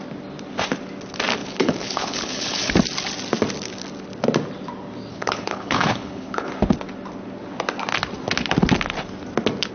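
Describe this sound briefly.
Irregular small knocks, crackles and crinkling over a faint steady hum.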